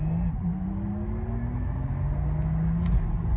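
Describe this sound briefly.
Inside the cabin of a Porsche Taycan GTS Cross Turismo electric car under full acceleration: a rising electric drive whine over heavy road and tyre rumble.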